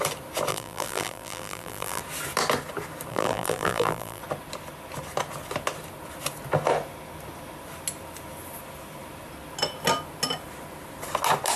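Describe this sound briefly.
Irregular light clicks and taps of chopsticks against the plastic rollers and frame of a roll sushi maker as leftover rice is picked off, with a couple of short squeaks.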